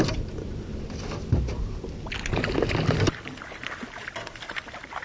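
Two sharp knocks in a small aluminium rowboat, then about a second of splashing as a hooked rainbow trout thrashes at the surface beside the boat, stopping suddenly.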